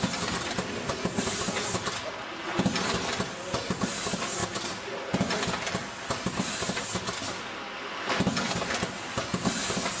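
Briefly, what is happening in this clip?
Automated strawberry-punnet packaging machine running: continuous mechanical clatter with hissing from its pneumatic cylinders and air lines.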